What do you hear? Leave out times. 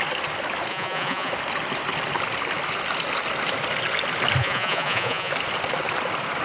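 Mountain stream flowing steadily, an even rushing of water.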